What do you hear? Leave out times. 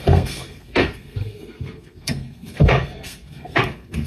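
Clicks, knocks and rattles of cable plugs being handled and pushed home: a DB25 parallel-port plug seated on a metal control box and connectors plugged into the back of a computer case.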